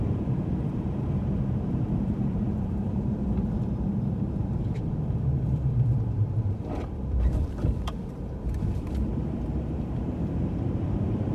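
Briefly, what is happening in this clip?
Car running at low speed, heard from inside the cabin: a steady low engine and road rumble.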